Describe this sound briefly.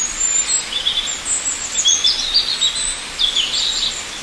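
Many short, high-pitched chirps and trills, some rising and some falling, over a steady background hiss.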